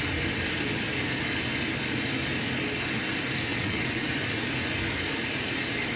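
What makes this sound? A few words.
rumble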